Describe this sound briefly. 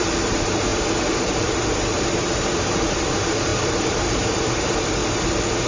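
Steady, loud noise inside an F/A-18 Hornet's cockpit in flight: the rush of its twin jet engines and airflow, with a thin high whine running over it.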